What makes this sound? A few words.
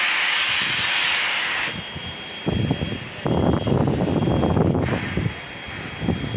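steam locomotive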